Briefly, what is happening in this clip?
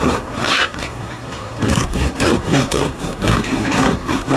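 Irregular scraping and rubbing strokes of kitchen work on a wooden surface, coming in short uneven bursts with pauses between.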